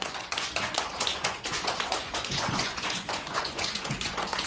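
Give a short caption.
A group of young children clapping their hands together, a dense, continuous stream of many overlapping claps.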